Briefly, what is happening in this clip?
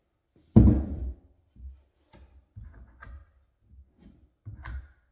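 Plastic parts of an electric paint spray gun and its paint cup being handled.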